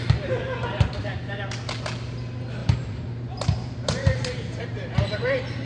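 Volleyballs being hit and bouncing on a gym's wooden floor: about six sharp smacks at uneven intervals, amid people's voices.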